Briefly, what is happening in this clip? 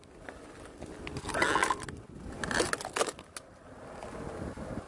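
Two LED light bulbs crushed under a slowly rolling car tyre: their plastic domes and housings crack and snap in a string of sharp cracks.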